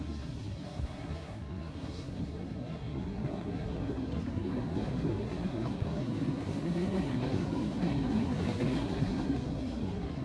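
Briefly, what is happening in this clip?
Freight train of covered hoppers and boxcars rolling past at a grade crossing, a dense rumble of steel wheels on rail.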